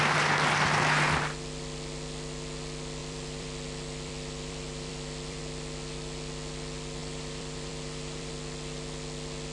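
Audience applause that cuts off sharply about one and a half seconds in, leaving a steady electrical mains hum.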